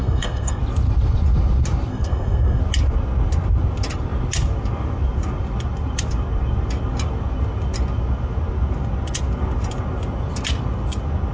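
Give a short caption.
Wood fire burning in a stainless steel tent stove on its first burn.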